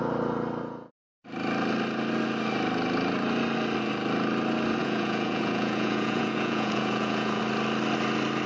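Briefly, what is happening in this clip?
Pasquali two-wheeled tractor's engine running steadily while driving a Berta flail mower through long grass.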